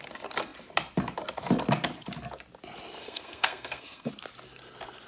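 Gloved hands handling the plastic parts and hose of a Vax Blade cordless vacuum: scattered small clicks and knocks of plastic with short rustles.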